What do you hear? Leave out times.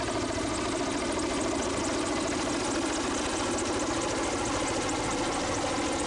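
Kamov Ka-32 coaxial-rotor helicopter flying low and close, its turbine engines and twin rotors making a steady loud noise with a rapid chopping blade beat.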